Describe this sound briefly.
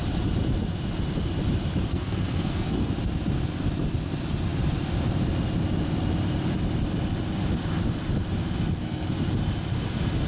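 Steady engine and road noise of a vehicle under way at cruising speed.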